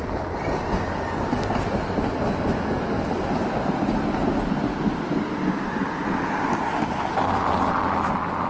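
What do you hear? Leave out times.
Tram running along its tracks: a steady rumble of wheels on rail and motor, swelling louder several times.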